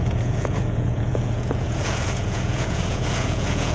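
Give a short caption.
Riding inside a moving bus: the steady low hum of the drivetrain.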